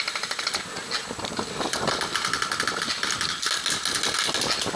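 Paintball markers firing, a rapid popping of shots, with a fast string of about eight or nine shots a second near the end.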